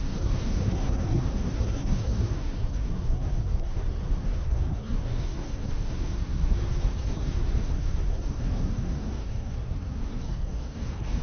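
Rushing airflow buffeting a camera microphone during speedflying flight: a steady, loud wind rumble with a high hiss on top.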